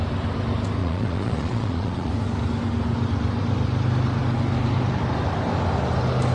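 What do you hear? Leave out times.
Diesel locomotives of a BNSF freight train approaching, their engines making a steady low drone that grows gradually louder.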